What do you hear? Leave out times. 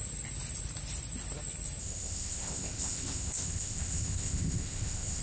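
Steady high-pitched insect drone over a low rumble outdoors.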